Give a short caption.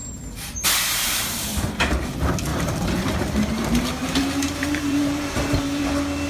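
Pak-Mor rear-loader garbage truck working its hydraulic cart tipper to dump recycling carts into the hopper.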